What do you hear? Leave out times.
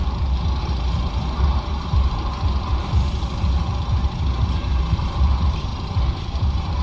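Wind buffeting the microphone: an uneven low rumble that never settles, over faint outdoor ambience.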